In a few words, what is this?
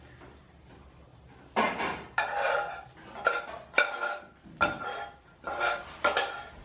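frying pan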